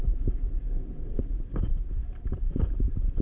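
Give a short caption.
Mountain e-bike riding over rough dirt and cracked slickrock: a steady low wind rumble on the microphone with frequent knocks and rattles from the tyres and bike jolting over the rock.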